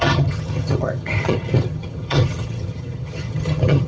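Metal fork clinking and scraping against a stainless steel bowl as raw ground-meat dog food is mashed and mixed, with three sharper knocks: just after the start, about halfway, and near the end. A steady low hum runs underneath.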